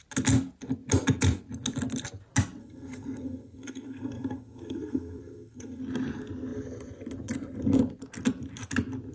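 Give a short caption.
A small Hot Wheels die-cast toy car rolling back and forth under a finger on a hard tabletop. Its wheels give a low rumble, broken by sharp clicks and knocks as it is set down and pushed.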